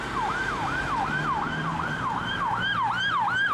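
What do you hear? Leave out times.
Siren of a Metropolitan Police Ford Transit personnel carrier.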